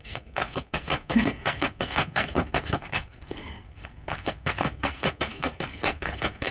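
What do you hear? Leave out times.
Tarot cards shuffled by hand.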